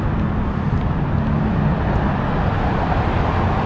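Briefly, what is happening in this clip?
City road traffic: car engines and tyres running on a wide road.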